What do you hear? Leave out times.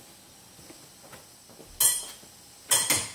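Handling noise: light clicks and taps.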